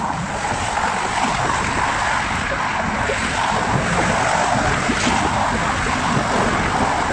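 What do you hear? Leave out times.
Wind buffeting the microphone over the steady rush of car traffic passing on the adjacent roadway.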